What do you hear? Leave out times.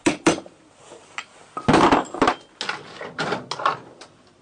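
Hammer striking a punch or screwdriver set in the clutch hub of a two-stroke moped engine.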